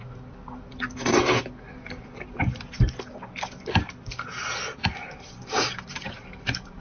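Close-miked eating of sesame-paste noodles: loud wet slurps about three times, with moist chewing and a few sharp clicks and knocks in between.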